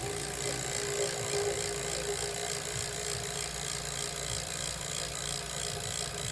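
HVAC vacuum pump running steadily while evacuating an air-conditioning system's refrigerant lines, with the micron reading starting to come down.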